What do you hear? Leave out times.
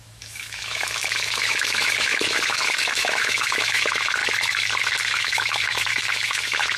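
Small plucked birds frying in hot oil in a pot over a wood fire.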